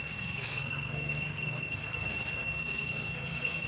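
Insects droning in a steady, high-pitched chorus, with a few short rising chirps over it and a low hum underneath.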